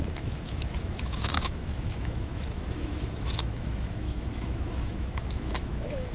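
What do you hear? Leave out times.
Siberian husky chewing a raw radish: irregular crisp crunches and bites with short pauses between them.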